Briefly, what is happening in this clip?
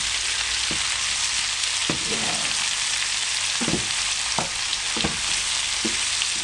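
Ground beef, zucchini and crumbled feta sizzling in a cast-iron skillet as a wooden spatula stirs and turns them.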